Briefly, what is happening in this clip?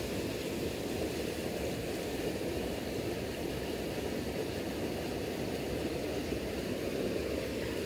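Steady rush of river water flowing through a shallow, stony riffle.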